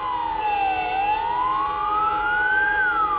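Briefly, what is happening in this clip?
Warning siren wailing.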